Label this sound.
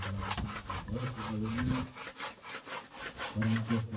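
knife chopping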